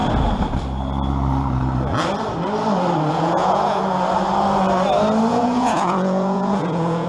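Rally car engine revving hard up and down through gear changes as it climbs round the bends towards the microphone and passes close by, with a sharp drop in revs about one and a half seconds in.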